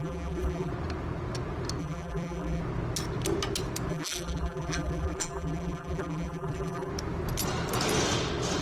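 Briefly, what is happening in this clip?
Hand tools clinking on a shock absorber as locking pliers and a wrench work its rod nut: scattered metallic clicks.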